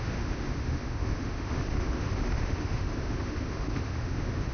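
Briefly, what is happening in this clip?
Cessna 152's four-cylinder Lycoming engine and propeller heard from inside the cabin as a steady drone, with wind noise on the microphone.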